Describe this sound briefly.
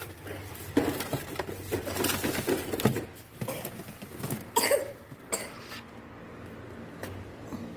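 Cardboard toy boxes and plastic-windowed packaging being handled and shifted on a wooden shelf: irregular knocks, taps and rustles, over a steady low hum.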